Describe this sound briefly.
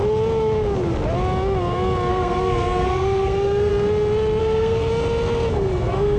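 600cc micro sprint engine at racing speed.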